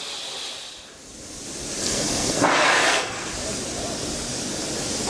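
Steam locomotive hissing steam, with a loud burst of hiss about two to three seconds in lasting about a second, and another starting near the end.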